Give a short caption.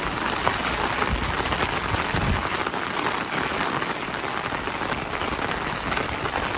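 Steady rain falling on an umbrella held overhead, a dense, even patter of drops on the fabric.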